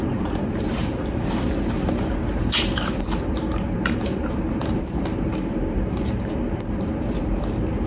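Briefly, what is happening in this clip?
Close-miked eating of crispy fried pork: wet chewing and scattered crunchy bites over a steady low hum.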